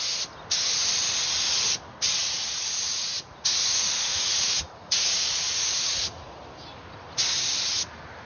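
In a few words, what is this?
spray gun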